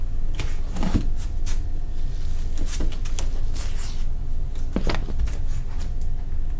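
Scattered small clicks and rustles of things being handled on a table, with a brief swish about three and a half seconds in, over a low steady hum.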